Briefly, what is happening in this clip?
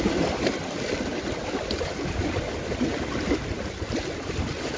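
Sea waves washing against shoreline rocks, a steady rushing noise, with wind rumbling on the microphone.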